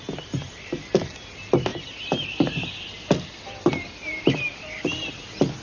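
Horse hooves clopping in an uneven rhythm, a few beats a second, with faint high chirping behind.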